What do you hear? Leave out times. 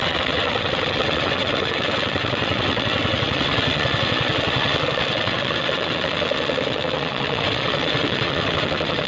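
Boeing CH-47 Chinook tandem-rotor helicopter flying low past, its two rotors chopping in a rapid, steady beat over the whine of its engines.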